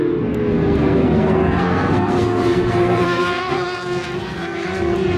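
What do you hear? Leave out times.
Superbike racing motorcycle engines running hard as a pack passes through a corner.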